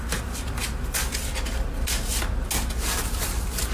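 A deck of oracle cards shuffled by hand: a string of quiet, irregular card clicks and rustles.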